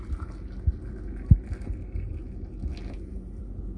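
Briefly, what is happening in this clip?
Hot milk poured from a steel pan into a steel tumbler: a low, even pouring and splashing.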